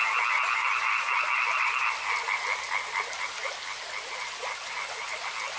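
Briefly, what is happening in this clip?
A chorus of frogs calling in rapid pulsed trills, the calls overlapping without a break.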